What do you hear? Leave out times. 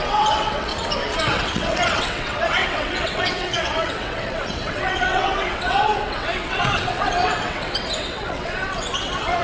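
Basketball dribbled and bouncing on a hardwood gym floor during live play, over the indistinct chatter of the crowd.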